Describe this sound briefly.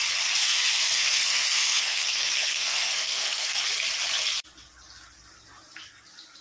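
Fish shallow-frying in hot oil in an iron kadai: a steady, loud sizzle, with oil spooned over the fillet.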